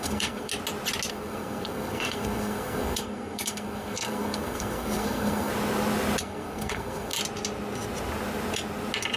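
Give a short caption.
Small metal clicks and taps, irregular and scattered, as a small open-end wrench works the nuts and bolts on a laser engraver's aluminium frame, over a faint steady hum.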